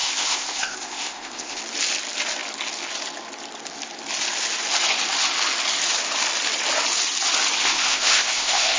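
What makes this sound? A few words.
plastic gloves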